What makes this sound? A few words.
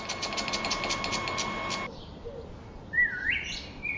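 clicking mechanism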